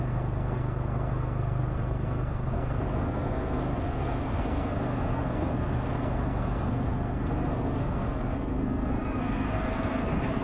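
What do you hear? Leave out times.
Quad bike engine running under way.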